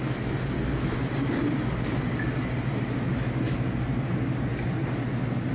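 A steady low mechanical hum with a faint rumble, even throughout.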